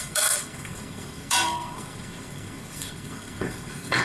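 Vegetables being scraped off a plate into a pot and stirred: a spatula clacks sharply against the plate and pot about four times, one knock ringing briefly, over a steady sizzle of sautéing.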